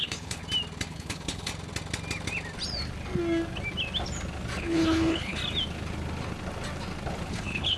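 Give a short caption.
Truck engine running steadily.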